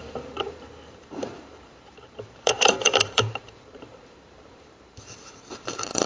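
The fading tail of an air rifle shot, then runs of sharp clicks and knocks: a quick burst of about seven in under a second, about two and a half seconds in, and another cluster with one loud click near the end.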